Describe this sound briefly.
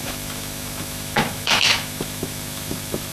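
Marker pen writing on a whiteboard: a few faint taps and strokes.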